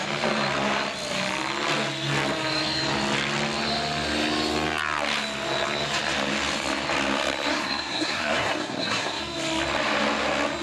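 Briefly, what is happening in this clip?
SAB Goblin 700 electric RC helicopter lifting off and flying.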